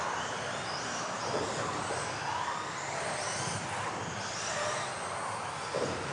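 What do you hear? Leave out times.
Several electric off-road RC cars racing together, their motors whining high and rising and falling in pitch again and again as they accelerate and brake, over a steady hiss of tyres and running gear.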